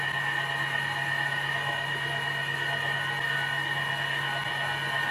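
CNC wood turning lathe running, spinning a 155 mm wooden post blank at 517 rpm while its cutter head works the wood: a steady machine whine with a few constant high tones over a noisy wash.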